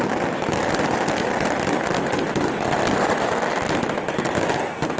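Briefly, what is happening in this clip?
Dense, continuous crackling of firecrackers and fireworks going off in rapid succession.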